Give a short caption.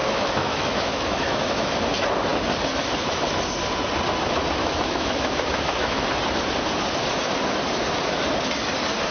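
CP freight train of empty autorack cars rolling past close by at speed: a steady, loud noise of steel wheels running on the rails.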